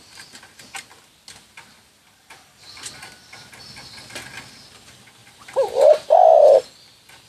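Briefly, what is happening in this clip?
Spotted dove cooing.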